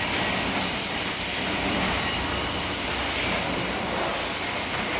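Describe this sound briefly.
Machinery of a timber planing and cross-cutting line running, with conveyors, moulder and cross-cut saws together making a steady industrial noise.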